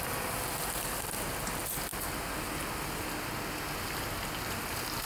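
Steady low-level background noise with no clear source, and a few small clicks about one and a half seconds in.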